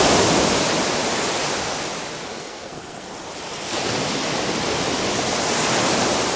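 Ocean surf washing, the sound ebbing then rising again about three and a half seconds in, and fading away near the end.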